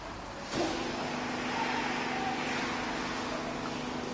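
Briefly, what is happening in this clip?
Hydraulic press for moulding rubber air springs running.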